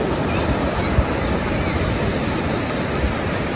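Ocean surf washing onto a sandy beach, a steady rush of waves with wind on the microphone.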